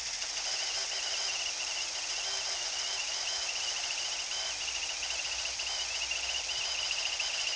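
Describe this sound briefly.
Drill spinning a flex hone inside a glazed cylinder liner of an Isuzu 4BD2T diesel block, honing to restore the cross-hatch.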